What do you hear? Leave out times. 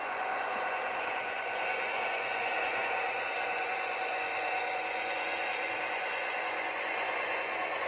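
HO scale model diesel locomotives and their freight train running along the track: a steady whine of the small electric motors and gears, with the rolling noise of the wheels on the rails.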